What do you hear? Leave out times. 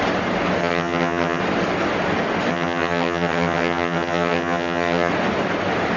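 Heavy rain falling steadily, heard from inside a bus shelter.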